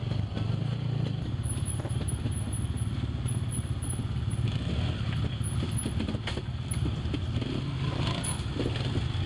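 Trials motorcycle engine running as the bike is ridden up over steep rocks.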